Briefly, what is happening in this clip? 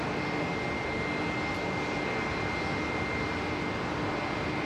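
Bombardier Dash 8 Q300 turboprop's twin Pratt & Whitney Canada PW123 engines and propellers running steadily as it rolls along the runway: a broad rumble with a steady high whine on top.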